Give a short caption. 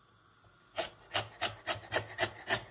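Chef's knife chopping carrots on a wooden cutting board: sharp knocks of the blade hitting the board.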